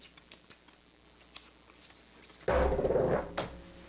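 Trading cards and pack wrappers being handled: a few faint clicks and crinkles, then a sudden louder knock and rustle about two-thirds of the way through that lasts about a second.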